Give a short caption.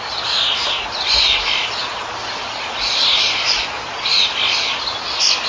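Small birds chirping and twittering in a busy chorus over a steady outdoor hiss.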